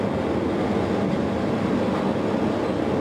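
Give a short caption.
Steady roar of Boeing 737 jet engines as heard from the flight deck, with engine 1 being turned by its starter and the other engine running. Engine 1 does not light: this is the sound of a no-ignition start.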